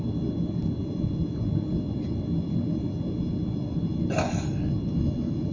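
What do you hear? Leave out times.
Cabin noise inside a Boeing 737-800 on the ground: its CFM56 engines idling and the cabin air running, heard as a steady low rumble with a faint high steady whine.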